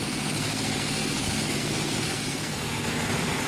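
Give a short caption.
Band sawmill running, its blade cutting through a large gmelina (white teak) log, with the steady drone of the mill's drive underneath.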